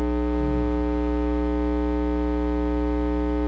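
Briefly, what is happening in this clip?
Steady electrical mains hum, a buzzing drone of many evenly spaced tones that does not change.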